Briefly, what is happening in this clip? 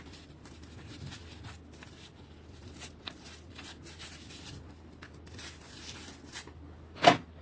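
Toothbrush bristles scrubbing a perforated steel bicycle brake disc in quick scratchy strokes, degreasing the disc and its holes.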